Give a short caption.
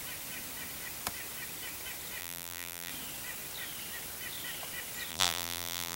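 Gray squirrel barking.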